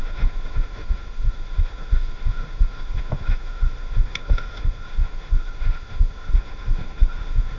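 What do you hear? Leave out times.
Mountain bike ridden over a rough dirt trail, heard through a handlebar-mounted camera.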